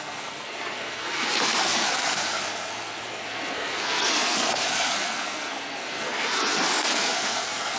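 Rushing noise of lake water washing near the shore and wind on the microphone, swelling and fading about every two to three seconds. No clear engine note comes through from the distant boat.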